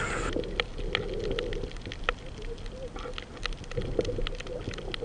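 Muffled underwater sound picked up by a submerged camera: a low, even hiss with faint, scattered clicks and crackles. A higher hiss drops away about half a second in.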